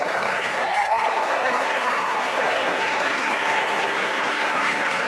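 Large audience applauding, starting all at once and holding steady, with a few voices cheering over the clapping.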